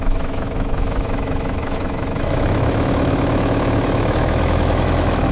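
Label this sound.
car engine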